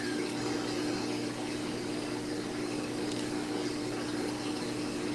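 Steady room hum with a constant low tone, like a running appliance or fan. Level and character do not change throughout.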